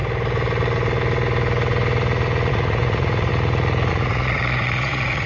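Large homemade Newman motor running at about 9 volts, its 3D-printed tri-head neodymium-magnet rotor spinning fast inside the coils with a steady hum.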